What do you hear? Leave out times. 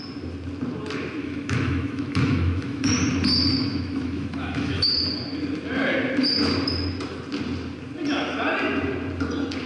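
Basketballs bouncing and dribbling on a hardwood gym floor, with short sneaker squeaks and players' voices calling out, all echoing in a large gym. A steady low hum runs underneath.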